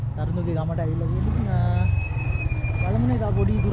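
Men talking over a motorcycle engine idling with a steady low rumble.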